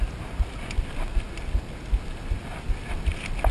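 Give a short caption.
Mountain bike rolling over a gravel dirt road, picked up through a camera mounted on the handlebar: a fairly quiet, uneven run of low bumps and knocks from the tyres and frame, with a few sharp clicks along the way.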